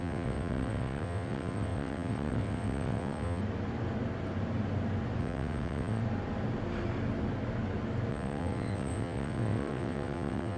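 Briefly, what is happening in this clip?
A Montgomery hydraulic elevator car travelling up, heard from inside the cab.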